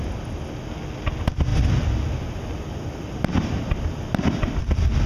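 Aerial firework shells bursting: a sharp bang about a second in, then three more in the second half, over a steady low rumble of further booms.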